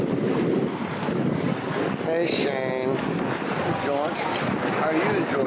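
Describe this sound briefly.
Wind on the microphone over small waves lapping on a lake shore, with a steady rush.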